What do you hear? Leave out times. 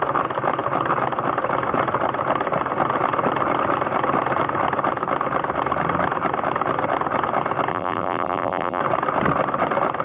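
Small homemade solenoid engine running steadily, a fast even stream of ticks from its solenoid and contact as the flywheel spins and drives a belt line shaft and a small dynamo.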